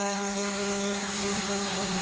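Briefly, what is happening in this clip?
DJI Mavic Pro quadcopter hovering close by.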